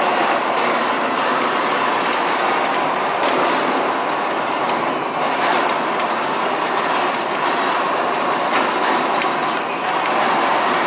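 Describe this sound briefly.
Steady running-machinery noise fills the workshop, with small scattered metallic clicks of a wrench working nuts on a steel flange.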